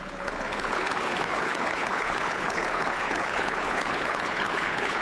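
A round of applause from a roomful of people clapping, breaking out all at once and holding steady.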